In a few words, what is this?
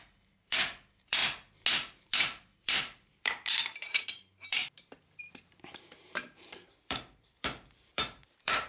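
hammer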